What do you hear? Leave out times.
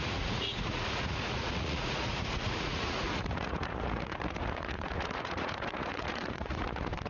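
Heavy wind rushing and buffeting against the microphone of a camera held out of a moving car's window.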